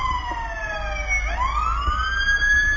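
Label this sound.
siren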